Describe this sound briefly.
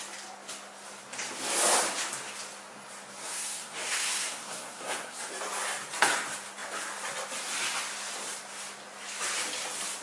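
Cardboard packaging being handled: a large cardboard box is slid open and its inner flaps pulled out, giving irregular rustles and scraping swishes, with a few sharp knocks of cardboard.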